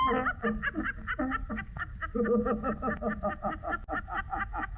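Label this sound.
laughter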